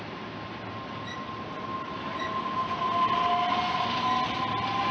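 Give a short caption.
ES2G Lastochka electric train accelerating past close by, its traction motors giving a whine of several tones that climb steadily in pitch over wheel noise on the rails.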